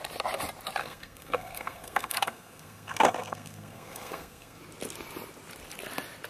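Scattered light clicks, knocks and rustling of camping gear and packaging being handled, with one louder knock about three seconds in.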